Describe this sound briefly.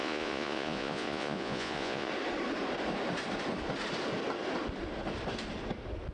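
Passenger coaches of a diesel-hauled train rolling past close by, their wheels clattering over rail joints.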